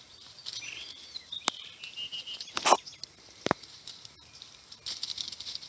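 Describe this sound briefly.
Nine-banded armadillo rooting and scratching through dry leaf litter.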